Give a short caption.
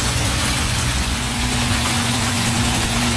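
An engine idling steadily under a constant background noise.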